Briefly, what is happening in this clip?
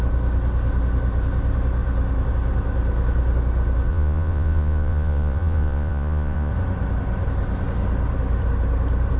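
Semi truck's diesel engine running steadily while driving, a continuous low drone that stays level throughout.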